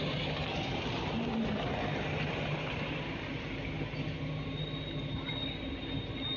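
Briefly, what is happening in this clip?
Steady mechanical rumble and low hum of construction-site machinery.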